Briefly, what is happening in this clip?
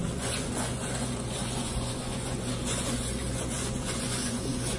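A steady low hum with several even tones, and a few faint soft rustles as a paper towel is wiped across the mouth.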